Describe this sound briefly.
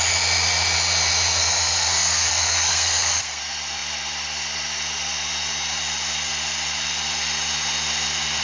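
Handheld machine polisher running steadily with its pad on a boat's painted hull, a motor hum with a high whine during the compounding (cutting) step.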